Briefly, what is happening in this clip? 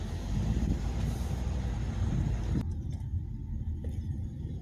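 Low engine and road rumble of a car driving slowly, heard from inside the cabin.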